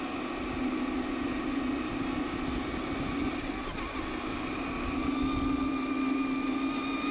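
Electric motor and gear drive of a 1/10-scale RC4WD Desert Runner truck whining steadily as it drives, the pitch creeping up near the end, over a steady hiss.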